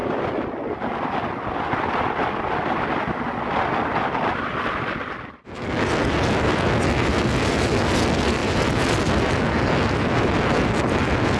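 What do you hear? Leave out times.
Express train of ICF coaches running fast, heard from an open coach door: a steady loud rush of wheel, track and wind noise.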